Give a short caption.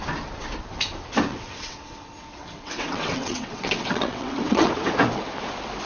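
Electric tram running on rails.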